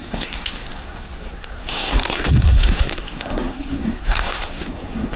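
Footsteps crunching and rustling through dry fallen leaves, in uneven steps, with a heavier crunch and a low thud about two seconds in.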